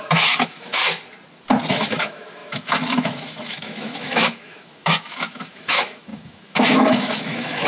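Steel drywall taping knife scraping across the wall in repeated short strokes, spreading a first coat of joint compound over taped crack. The compound has a few dried bits in it.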